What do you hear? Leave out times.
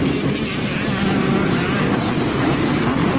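A pack of racing dirt bike engines running hard together, a steady loud din of many revving motors as the field rides the course.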